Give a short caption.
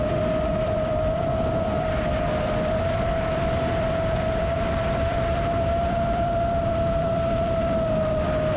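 5-inch FPV racing quadcopter's brushless motors and props (2207 motors, 2650 kV) heard from the onboard camera in flight: a steady high whine that sags slightly in pitch now and then, over a continuous rush of air noise.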